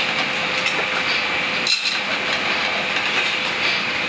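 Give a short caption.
Pappardelle sizzling in a sauté pan on a gas burner, over the steady hum of commercial kitchen ventilation, with small clicks of the utensil and pan as the pasta is stirred and tossed.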